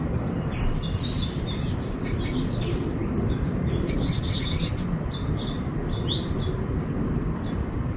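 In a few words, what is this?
goldfinch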